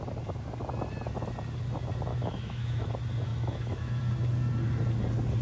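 Motorboat engine running steadily under way while towing a tube, a low drone, with wind buffeting the microphone. It gets louder about halfway through.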